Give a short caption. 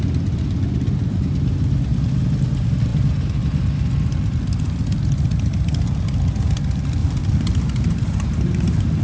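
A crowd of Harley-Davidson V-twin motorcycles running together in a slow-moving, stop-and-go column, a steady loud low engine rumble of many bikes idling and rolling at walking pace.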